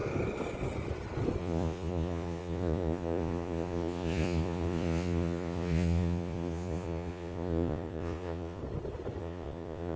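Motorcycle riding along a wet road: steady engine and tyre noise mixed with wind buffeting the microphone. Another vehicle passes between about four and a half and six and a half seconds in.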